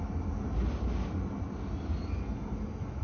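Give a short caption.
Zurich tram running between stops, heard from inside the passenger cabin: a steady rumble of wheels and running gear with a humming drive that slides up and down in pitch. A few sharp clacks come from the track.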